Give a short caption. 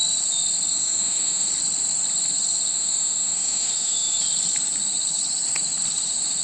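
Steady outdoor insect chorus, a continuous high-pitched drone that does not change.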